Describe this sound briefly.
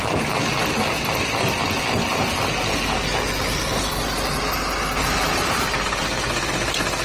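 Stone crusher machinery running steadily.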